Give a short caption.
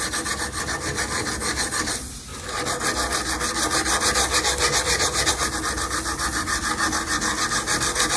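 Abrasive sanding on the steel of a vintage Wilton C-clamp.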